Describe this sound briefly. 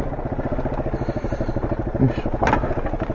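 Honda SL230's air-cooled single-cylinder four-stroke engine running under way through an aftermarket muffler, on a carburettor rejetted to suit it. The engine note holds fairly steady.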